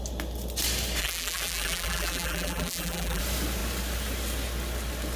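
Beaten egg poured onto a hot nonstick griddle starts sizzling about half a second in: a sudden hiss that slowly eases off. Before it come a few light clicks of the wire whisk against the bowl, and there is one more click near the middle.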